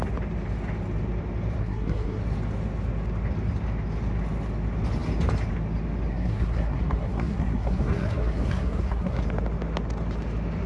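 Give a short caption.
City route bus under way, heard from inside the passenger cabin.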